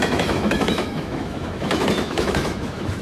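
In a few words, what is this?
freight train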